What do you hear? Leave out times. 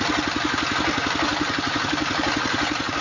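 Belt-driven circular saw ripping a mahogany log into boards.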